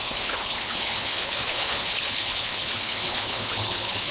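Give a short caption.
A wok of flour-thickened broth sauce boiling and sizzling hard over a high gas flame: a steady, loud rushing hiss with a faint low hum under it.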